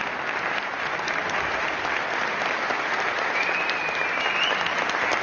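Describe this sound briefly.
Audience applauding steadily, a dense patter of many hands clapping without letting up.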